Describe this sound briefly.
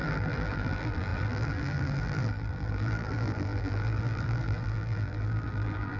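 Dirt-track race car's engine at racing speed, heard loud from inside the cockpit. Its pitch falls and rises as the throttle is worked around the oval.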